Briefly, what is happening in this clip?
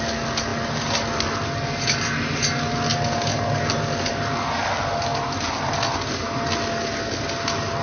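Toro Ultra electric blower vac in vacuum mode, its motor running with a steady whine while it sucks up leaves, with frequent crackles and sharp clicks as leaves and sticks are drawn through and shredded.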